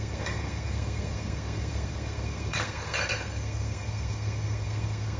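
A glass plate clinking twice against the marble counter or the other glass plate as it is set down, about two and a half seconds in, over a steady low hum.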